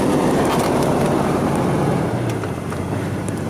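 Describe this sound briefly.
Old Ford pickup truck's engine idling steadily, growing gradually quieter.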